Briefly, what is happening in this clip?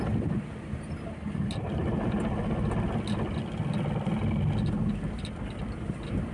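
Vehicle interior on a rough dirt track.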